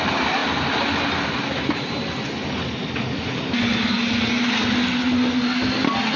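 Concrete mixer machine's engine running steadily, with a steady hum that gets louder a little past halfway.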